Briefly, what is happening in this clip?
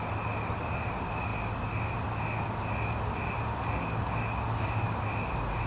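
Crickets chirping in a steady, evenly pulsing trill over night-time background hiss.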